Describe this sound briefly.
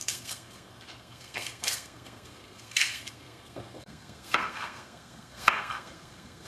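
Knife chopping potato into cubes on a wooden cutting board.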